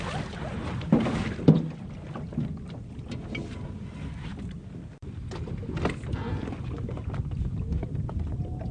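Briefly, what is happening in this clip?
Small motor boat under way.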